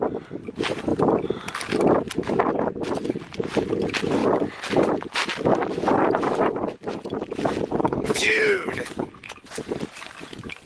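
Footsteps crunching and rustling through dry corn stubble, uneven steps at a walking pace. A brief high falling call cuts in about eight seconds in.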